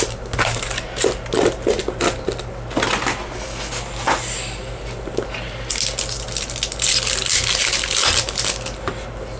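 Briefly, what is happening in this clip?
Foil trading-card packs rustling and clicking as they are pulled from a cardboard hobby box and stacked.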